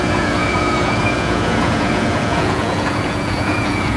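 Steady, loud fairground din: a dense rumble with a constant machine hum running under it and faint wavering higher tones drifting through.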